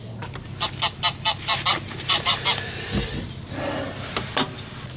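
Geese honking: a quick run of about a dozen short honks over two seconds. A single sharp knock comes near the end.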